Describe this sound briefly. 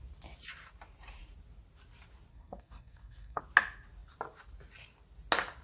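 Scattered light taps and clicks with some rustling as a paper card and a paint marker are handled, lifted and turned over on a craft mat.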